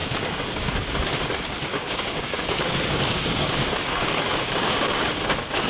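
Wooden roller coaster train rattling and clattering over the track at speed: a loud, dense clatter of rapid knocks over a steady rush of noise.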